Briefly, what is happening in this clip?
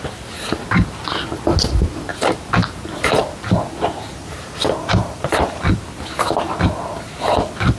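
Muse Tarot cards being shuffled by hand: faint, irregular clicks and soft snaps of card edges sliding and striking against each other.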